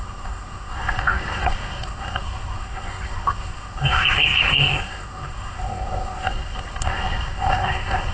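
Outdoor ambience: a steady low rumble of wind on the microphone, with a few faint bird calls over it, including a quick chattering run of about five notes midway. The sound cuts out briefly just before the end.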